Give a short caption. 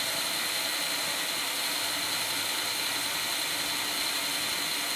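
Homemade band sawmill running steadily: a continuous mechanical whir from its motor and band blade, with a constant high tone over it.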